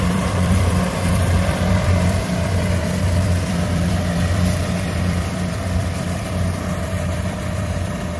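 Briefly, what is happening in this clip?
Kubota rice combine harvester running under load as it cuts and threshes: a steady diesel engine hum with machinery noise, fading gradually as the machine moves away.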